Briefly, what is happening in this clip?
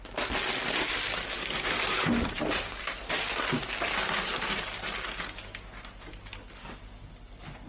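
Rustling and crinkling of grocery packaging being handled and unpacked, with items set down on a hard surface.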